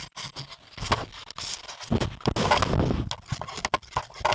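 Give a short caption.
Roosevelt elk rubbing its fur and head against a trail camera, right on its microphone.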